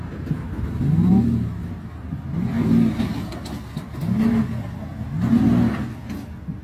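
Ford pickup truck's engine revving up and falling back about five times, roughly every second and a half, as the truck tries to drive out of wet concrete it is stuck in with its front wheel spinning.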